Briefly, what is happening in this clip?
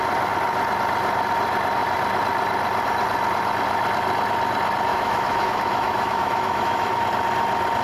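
Sound of a truck engine idling, laid over the toy footage. It is loud and steady, with a constant tone running through it and no revving or change.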